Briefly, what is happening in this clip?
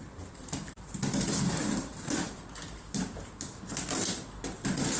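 Utility knife slicing the packing tape along a cardboard carton's seams.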